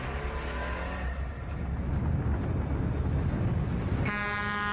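Heavy, low road-traffic rumble of a car, then a car horn sounds once, steady, for about a second, a little past three and a half seconds in.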